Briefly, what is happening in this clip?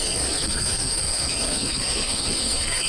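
Insects keeping up a steady high-pitched drone, with faint scattered bird chirps.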